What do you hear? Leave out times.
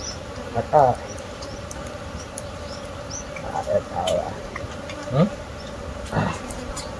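Bees humming steadily, with short bursts of men's voices calling a few times over it.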